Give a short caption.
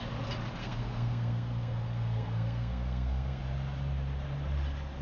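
Street traffic.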